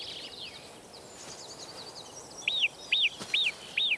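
Small birds chirping, then an Alpine marmot's alarm whistles: four loud, clear calls about twice a second, each rising and then falling in pitch.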